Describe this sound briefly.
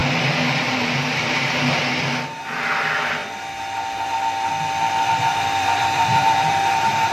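Water rushing into a blue plastic water-station container from a refilling faucet, over a steady motor hum from the station's pump.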